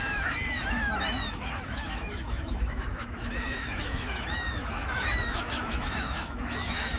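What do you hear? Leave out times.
A large flock of gulls calling over one another: many short, arching cries that overlap without a break, over a steady low rumble.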